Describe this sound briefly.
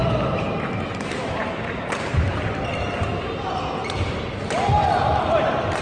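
Badminton doubles rally in a large hall: the shuttlecock is struck by rackets again and again in sharp clicks, and sneakers squeak on the court floor, with the hall's echo.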